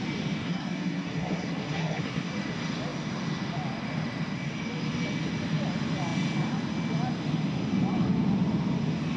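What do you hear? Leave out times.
Boeing F/A-18 Super Hornet jets taxiing at low power, their twin General Electric F414 turbofans giving a steady high whine over a low rumble. The sound swells somewhat as the jets roll past.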